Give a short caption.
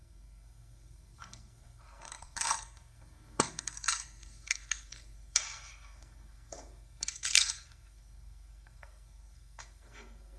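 Small metal magnet rods and steel balls clicking and clinking together as they are pulled apart and snapped together by hand. The sharp metallic clicks come at irregular intervals, some in quick clusters.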